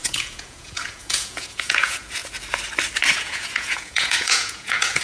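Paper sachet of baking powder crinkling and rustling as it is opened and emptied into a bowl of semolina, in short irregular crackles.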